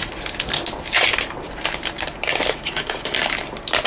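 Irregular crinkling and rustling of foil trading-card pack wrappers and cards being handled, with sharper crinkles about a second in and near the end.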